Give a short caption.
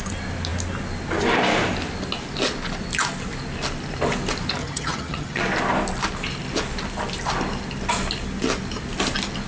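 Close-miked chewing of a mouthful of pan-fried noodles and vegetables, with irregular crunches and wet mouth clicks.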